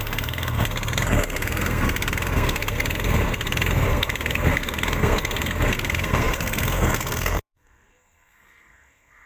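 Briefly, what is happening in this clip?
Small air-cooled engine of a wooden river boat running, loud under wind and water noise.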